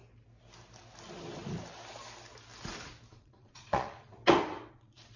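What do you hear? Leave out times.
Cardboard box being opened and its contents handled: scattered scrapes and rustles.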